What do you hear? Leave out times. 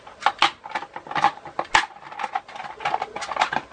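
Plastic clips around the edge of a toy boat's deck clicking and snapping free one after another as the deck is prised off the plastic hull: a string of irregular sharp clicks.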